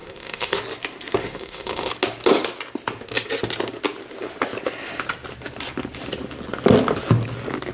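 Clear plastic blister packaging crinkling and crackling as it is pried and peeled open by hand. A few sharper snaps of the plastic come through, the loudest about six and a half seconds in.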